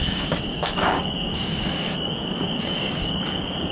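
A steady high-pitched whine with a faint hiss over it, and a sharp click at the start with another just under a second in.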